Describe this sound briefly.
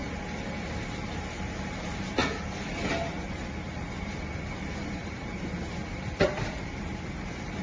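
A metal spoon stirring thick chili seasoning paste in a stainless steel bowl, with scattered clinks against the bowl and a few louder scraping bursts, over a steady background hum.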